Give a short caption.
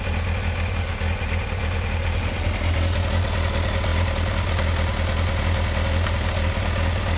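Kawasaki sports motorcycle engine idling steadily with the clutch lever tied in, run this way to free up clutch plates that have stuck from standing.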